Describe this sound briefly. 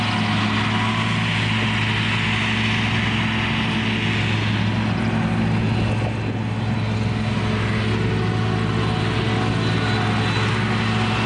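Claas Jaguar 970 self-propelled forage harvester running under load while chopping triticale, with a tractor running alongside.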